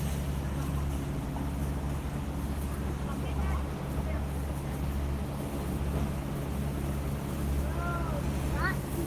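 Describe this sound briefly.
A steady low mechanical hum, with faint scattered voices of people nearby and a few brief clatters.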